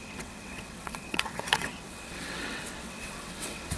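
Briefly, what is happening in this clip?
Handling noise close to the microphone: scattered clicks and knocks.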